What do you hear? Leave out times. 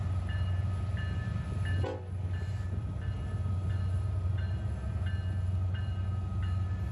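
Union Pacific diesel freight locomotives running past, a heavy steady engine rumble, with a bell ringing in an even repeating pattern that grows plainer as the lead unit nears.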